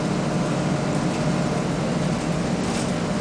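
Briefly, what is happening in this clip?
Nova Bus RTS transit bus's Detroit Diesel engine and ZF automatic transmission running, heard from inside the bus.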